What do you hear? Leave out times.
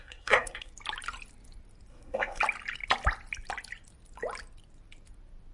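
Water dripping and bubbling in irregular clusters of short plops, with short pauses between the clusters, over a faint steady low hum.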